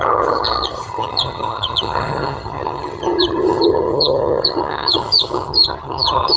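Domestic chicken chick peeping: a string of short, high, downward-sliding cheeps that come faster and louder toward the end, over a steady background murmur.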